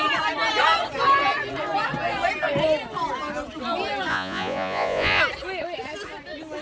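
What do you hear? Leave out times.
Many children's voices chattering and talking over one another, with no single speaker standing out.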